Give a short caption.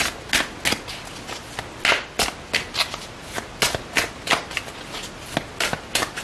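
A deck of tarot cards being shuffled by hand.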